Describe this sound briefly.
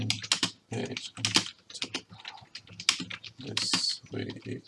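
Typing on a computer keyboard: a quick, uneven run of key clicks as a line of code is entered.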